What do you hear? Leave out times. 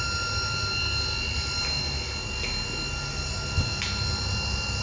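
Crossflow membrane filtration machine running steadily: a constant low hum with a steady high whine from its motor.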